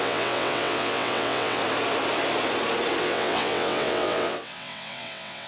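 Gas chainsaw running at full throttle, cutting into the base of a large tree trunk. About four and a half seconds in it cuts off abruptly, leaving a quieter, lower engine hum.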